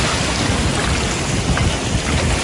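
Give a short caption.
Wind gusting on the microphone over the steady rush of choppy river water breaking along the shore.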